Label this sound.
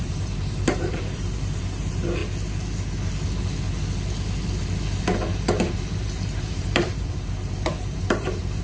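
frying pan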